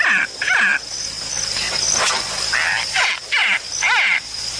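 Crocodile distress calls: short calls that fall steeply in pitch, in quick groups of three or four, with a pause of about two seconds between groups.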